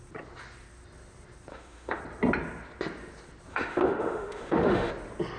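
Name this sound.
car suspension parts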